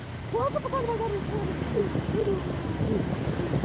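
Motorcycle engine running steadily under way, with wind buffeting the microphone. From about half a second in, a man's voice calls out over it without clear words.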